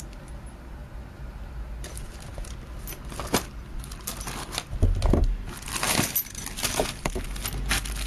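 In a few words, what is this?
plastic bag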